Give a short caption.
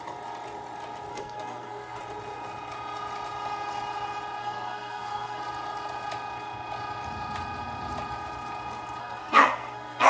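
A 1 hp Carnivore electric meat grinder running steadily under load as raw meat and frozen blocks are fed through it, a constant motor whine with several steady tones.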